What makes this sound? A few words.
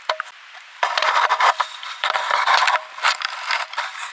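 bear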